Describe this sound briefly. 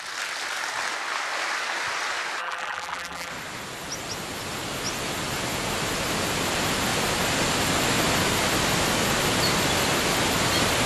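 Steady rushing-water ambience of a waterfall, with a few short, faint high chirps scattered through it.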